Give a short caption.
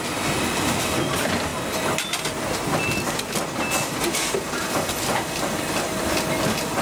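Steady clattering din of stator-production machinery, dense with small metallic clicks and knocks and a light hiss, with faint short tones now and then.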